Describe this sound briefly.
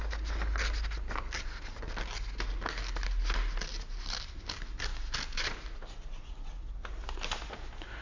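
A sheet of graph paper being cut and handled, with irregular snips, tearing and crinkling rustles.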